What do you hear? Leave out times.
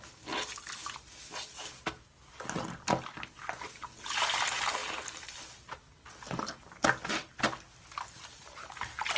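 Wet, soapy sponge being squeezed and rubbed by hand in a sink, with water and lather squelching and dripping in irregular bursts.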